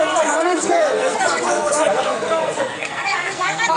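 Several people talking at once in a close group: overlapping chatter.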